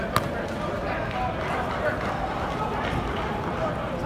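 Indistinct voices of players and coaches echoing through a large indoor football practice hall, with one sharp smack about a third of a second in.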